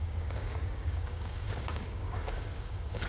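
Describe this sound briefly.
Footsteps and rustling in tall dry grass as a sika deer carcass is dragged by its antlers and handled, with scattered light crackles and knocks.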